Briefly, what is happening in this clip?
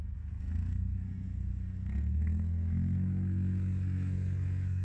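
Narrowboat diesel engine running steadily at low revs with an even beat.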